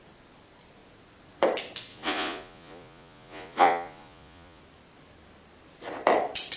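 Three short clusters of sharp clicks and knocks: about two seconds in, a single one near four seconds, and another cluster near the end. They come from a dog clicker-training session in which the dog noses a plastic cup on the floor and takes treats.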